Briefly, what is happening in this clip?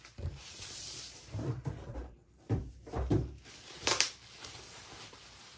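Bubble wrap crinkling and rustling as it is handled and pulled off a large box.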